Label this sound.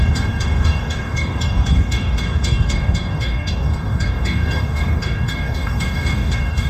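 crossing bell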